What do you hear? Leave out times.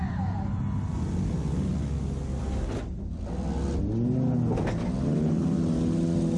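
Toyota Matrix's four-cylinder engine revving up and down under throttle, heard from inside the stripped cabin, with stretches of hiss over it.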